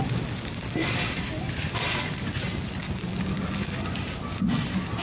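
A small burning boat floating on water, its fire crackling and sizzling: a steady hiss with scattered sharp pops and a few short flare-ups.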